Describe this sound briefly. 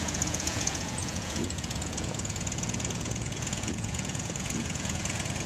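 Motorcycle engine running steadily, heard from the pillion seat, amid a column of other motorcycles riding slowly.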